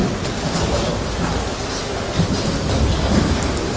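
Low, uneven rumbling background noise of a crowded courtroom, picked up by the live broadcast microphone.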